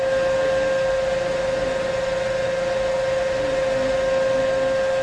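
Lab-Volt DC motor and dynamometer running steadily under load, a continuous electric whine with one strong steady tone over a machine hum.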